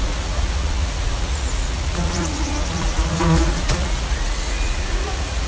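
Flies buzzing close by, several passes with a wavering pitch, loudest from about two to three and a half seconds in, then a single sharp click.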